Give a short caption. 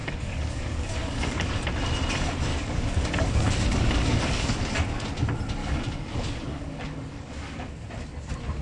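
Tram running along the track, heard from inside the car.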